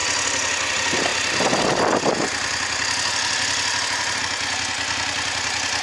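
BMW F-series GS adventure motorcycle's parallel-twin engine running as the bike rides slowly over a dirt track, heard with a steady hiss. There is a brief louder surge about a second in, and the sound stops abruptly near the end.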